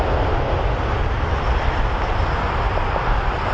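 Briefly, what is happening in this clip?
Jet airliner engine noise, a loud steady rumble and rush.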